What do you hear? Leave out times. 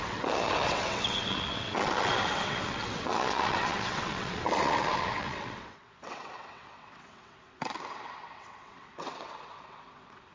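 Tennis ball rally on an indoor hard court.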